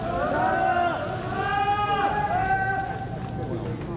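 Several voices calling out at once, loud and high-pitched, overlapping and dying away near the end.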